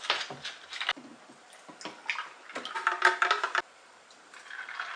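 Milk poured from a plastic bottle over ice cubes into tall glasses, with several short clinks of ice against glass.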